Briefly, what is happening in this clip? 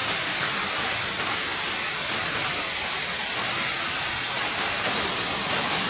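Rushing water of a shallow forest stream, a steady even hiss.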